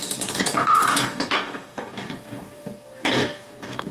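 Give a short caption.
Wooden toy train cars clattering and clicking along a wooden track as they are pushed by hand.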